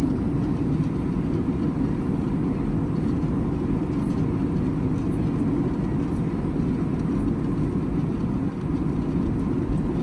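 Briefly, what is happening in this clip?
Jet airliner cabin noise in flight: a loud, steady drone of engines and rushing air.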